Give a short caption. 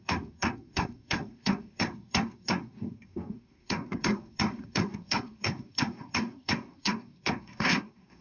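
Hammer striking a metal cutting tool held against the top of a square tin oil can, cutting through the thin sheet metal.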